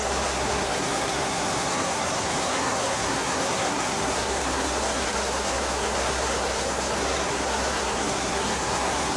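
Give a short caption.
Loud, steady din of running machinery in a ship's engine room.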